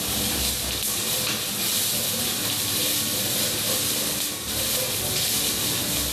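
Diced onion, chopped garlic and ginger sizzling steadily in hot oil in a wok over a high flame, stirred with a spatula that gives a few sharp scrapes and taps against the pan.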